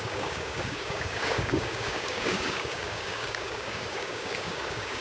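Sea water washing and lapping against the stone steps of a harbour breakwater: a steady rush of water.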